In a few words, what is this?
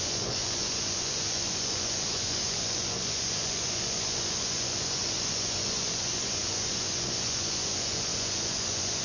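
spray gun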